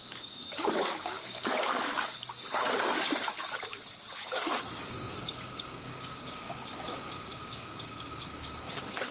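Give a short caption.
Water splashing and trickling in a shallow stream, with repeated sharp splashes. A steady high-pitched buzz runs underneath through much of it.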